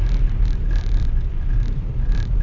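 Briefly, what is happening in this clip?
Car driving over wet cobblestones in the rain.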